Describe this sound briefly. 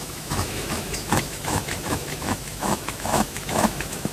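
Mother cat licking and chewing at her newly born kitten and birth fluids.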